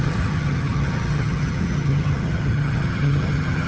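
Motorcycles idling in a packed group, among them the Honda Gold Wing 1800 carrying the microphone: a steady low rumble.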